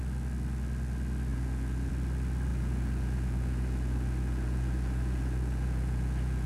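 Steady low hum with a faint hiss, unchanging throughout: the background hum of the recording, which carries on under the narration.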